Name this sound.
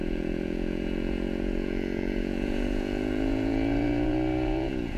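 pit bike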